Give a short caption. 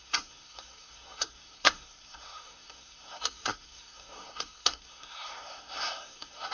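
A fingerboard clacking on a wooden tabletop during tricks.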